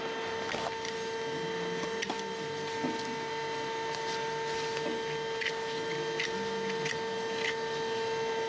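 A steady mechanical hum runs throughout, with a hoof knife paring the horn of a cow's claw in short, sharp strokes, about seven of them at irregular intervals. The knife is cutting away a deep sole fracture in the inner claw.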